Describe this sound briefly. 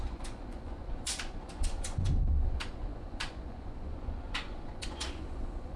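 Scattered sharp clicks and taps at an irregular pace.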